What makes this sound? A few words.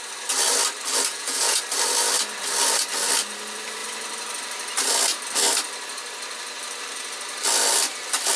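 sewing machine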